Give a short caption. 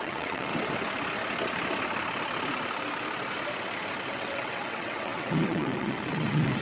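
Motor vehicles running and creeping across a wet forecourt, with a steady hiss of noise throughout.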